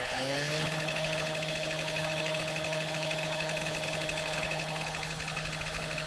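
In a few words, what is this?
cut-off saw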